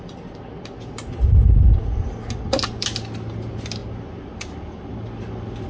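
Samsung air conditioner indoor unit running its blower on the lowest fan setting, a steady low hum with scattered light clicks and ticks. A brief low rumble comes about one and a half seconds in.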